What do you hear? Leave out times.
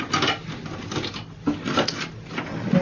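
PC power-supply cables and plastic connectors being handled with gloved hands inside an open desktop case.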